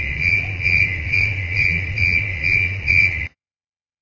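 Insect chirping in an even rhythm, about two and a half short chirps a second, over a faint low hum; it cuts off suddenly near the end.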